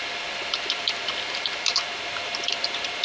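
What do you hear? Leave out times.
Computer keyboard keys being typed.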